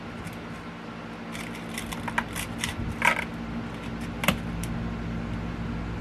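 Hand pruning shears cutting through a thick sunflower stalk at its base: a run of clicks and crunching snips, the loudest about three and four and a half seconds in, over a steady low background rumble.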